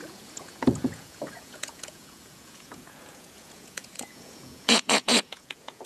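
Kayak handling sounds from a Perception Rambler tandem kayak: a heavy knock about half a second in, light drips and clicks of the paddle on water and hull, then a quick run of three or four sharp harsh bursts near the end.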